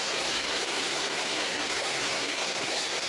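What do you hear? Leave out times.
Waterfall pouring down a mossy rock face.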